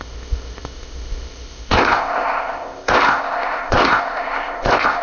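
Five shots from a Smith & Wesson M&P 9mm pistol fired in a timed string after a draw from the holster, the first about one and a half seconds in and then roughly one a second, each followed by a short echo.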